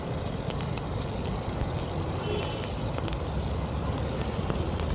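Steady low street-traffic rumble, with many scattered sharp crackles from a burning charcoal fire roasting corn on the cob.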